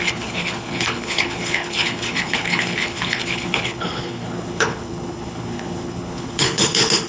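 A metal spoon stirring thickened goat milk liquid soap in a glass Pyrex measuring cup, with soft scrapes and light clicks against the glass. Near the end comes a quick run of sharp clinks of the spoon on the glass.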